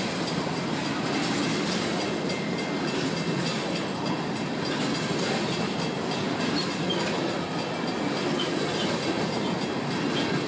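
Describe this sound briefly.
Covered hopper cars of a Union Pacific grain train rolling steadily past, wheels clicking over the rail joints. The crossing's two mechanical bells ring steadily behind the train noise.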